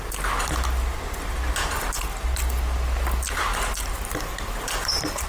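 Close-miked eating of spicy ramen noodles: irregular chewing and wet mouth sounds, with short sharp clicks of a metal fork against a plastic container.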